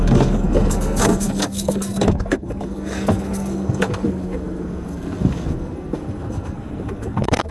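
Someone getting into a parked car: car door and seat handling with keys jangling and a run of clicks and knocks, over a low steady hum. A loud thump near the end as the car door shuts.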